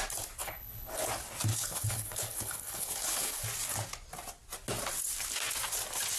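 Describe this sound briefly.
Cardboard box being opened and a folded poster slid out and unfolded: irregular crinkling, rustling and scraping, with a few dull knocks.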